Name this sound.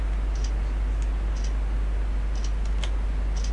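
ticking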